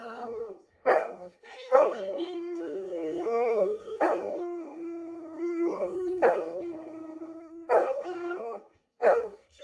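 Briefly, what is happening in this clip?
A large black dog and a woman howling together.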